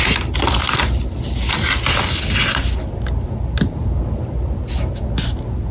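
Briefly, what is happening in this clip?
A sheet of origami paper being handled and folded by hand: rustling and sliding of the paper, with sharper scrapes as fingers press the creases. It comes in bursts with short pauses between.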